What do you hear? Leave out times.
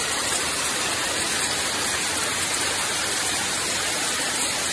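Steady, even rush of water with no breaks.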